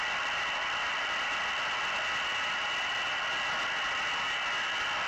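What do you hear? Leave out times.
Steady hiss from a Yaesu FT-736 single-sideband receiver tuned to the AO-7 satellite's 2-metre downlink with no station coming through, the noise filling the voice band and cut off sharply just above 3 kHz.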